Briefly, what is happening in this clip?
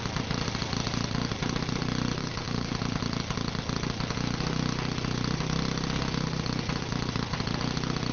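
Saito FA-82 four-stroke glow model-aircraft engine running steadily with its propeller turning, during break-in on its first tank of fuel. The speed holds even throughout.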